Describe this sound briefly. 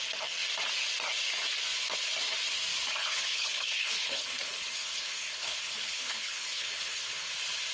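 A metal ladle stirring red chilli powder into a tomato-and-onion masala frying in an aluminium pot, over a steady sizzle.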